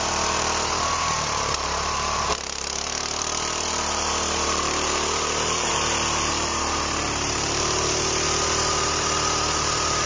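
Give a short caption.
Small garden tractor engines running steadily as the tractors are driven through mud.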